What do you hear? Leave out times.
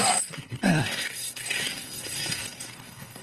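Open-end wrenches working on a snowmobile ski tie rod as it is lengthened to correct a slight toe-out.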